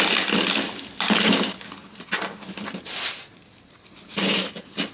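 Expanded clay pebbles clattering against each other and the plastic container as they are poured and pressed around a hydroponic net cup. The rattling runs for about two seconds, then comes in a few shorter bursts.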